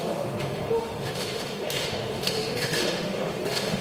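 Low murmur of voices and movement in a large parliamentary chamber, with a few faint clicks.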